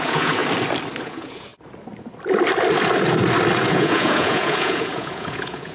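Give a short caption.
A hooked tarpon leaping and crashing back into the water.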